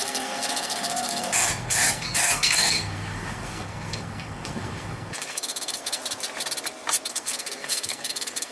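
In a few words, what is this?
spray can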